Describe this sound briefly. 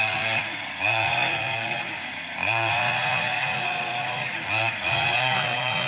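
Petrol backpack brush cutter running loudly as grass is cut.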